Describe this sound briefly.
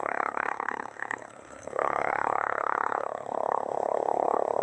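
Stinson 108-2's six-cylinder Franklin piston engine idling on the ramp, its sound rising and falling unevenly. It settles into a steadier hum.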